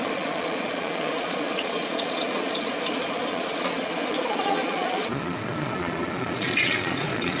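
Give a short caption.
Hot oil sizzling steadily in a frying pan as cubes of pork fat are fried to render out their fat.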